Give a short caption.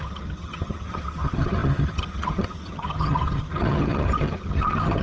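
Sea water lapping and sloshing against a small outrigger boat, with scattered light knocks.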